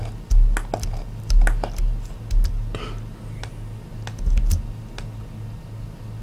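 Irregular clicks and taps of a computer keyboard and mouse, with a few louder thumps, over a steady low electrical hum.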